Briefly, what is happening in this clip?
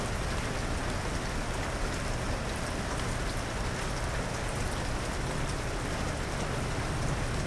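Steady rain falling, an even hiss with a few scattered louder drops.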